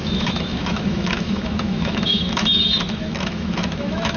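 Chickpea batter being pushed by hand through a perforated metal plate into a pan of hot oil, the oil crackling and spitting with many sharp pops over a steady low hum. A few brief high tones sound a little past the middle.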